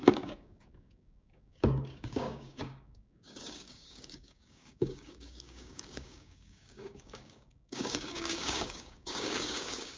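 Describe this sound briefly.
Tissue paper rustling and crinkling as it is unfolded inside a cardboard gift box, with a few soft knocks from the box being handled.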